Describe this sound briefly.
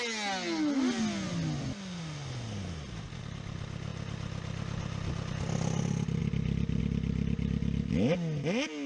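Sport motorcycle engine running through an aftermarket exhaust with a cut-out valve: high revs fall away to a steady idle.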